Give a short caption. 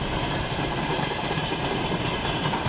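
Freight train hauled by a VL11.8 electric locomotive rolling past, its wagons' wheels making a loud, steady rumble with clickety-clack on the rail joints.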